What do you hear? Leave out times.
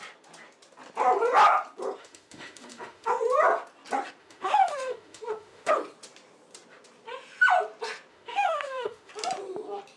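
Small dog begging for food, barking sharply in bursts between whining, howl-like calls that bend up and down in pitch.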